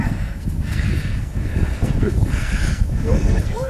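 Wind rumbling on the microphone, with a few short, harsh crow caws: one right at the start and two near the end.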